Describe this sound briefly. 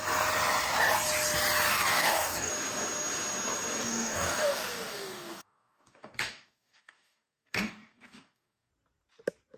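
Dyson DC08 cylinder vacuum running with its crevice tool on carpet.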